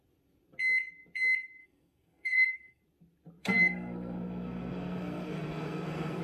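Whirlpool microwave oven keypad beeping four times as the cooking time is keyed in and Start is pressed. The oven then switches on with a click and runs with a steady hum, which cuts off suddenly near the end.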